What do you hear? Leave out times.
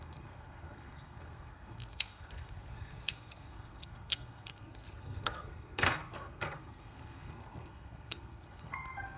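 Stainless-steel parts of a folding 4-in-1 camping cutlery set (fork, spoon, knife and bottle-opener blade) clicking and clinking as they are pulled out of and fitted into the handle.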